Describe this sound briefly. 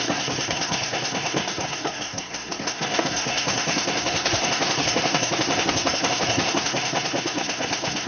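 PM Research 1/8-scale model steam drilling engine running fast with a rapid, even mechanical beat, its belt-driven flyball governor spinning.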